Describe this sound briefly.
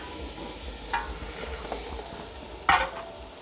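Omena (small Lake Victoria sardines) frying in an aluminium pot over a wood fire, stirred with a spoon that scrapes and knocks irregularly against the metal.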